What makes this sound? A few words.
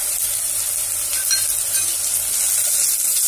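frying food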